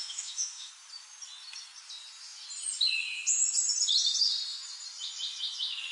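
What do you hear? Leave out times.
Small songbirds singing.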